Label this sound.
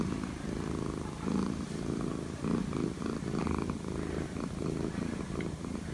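cat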